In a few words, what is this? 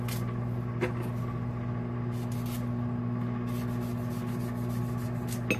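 microwave oven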